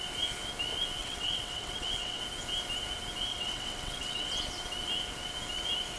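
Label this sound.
chirping chorus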